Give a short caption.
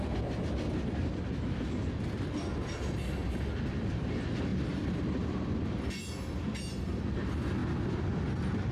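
Freight cars of a passing train rolling by: a steady rumble of steel wheels on the rails with clickety-clack over the joints.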